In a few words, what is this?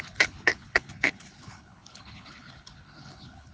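goat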